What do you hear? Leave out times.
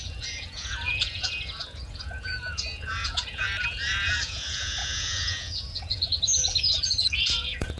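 Dawn chorus of marsh birds picked up by a parabolic dish microphone: many overlapping chirps and slurred whistled calls.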